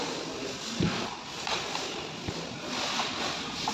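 Hand tools and radiator parts being handled: scattered light clicks and knocks, with a dull thump about a second in and a sharp click soon after, over a steady hiss.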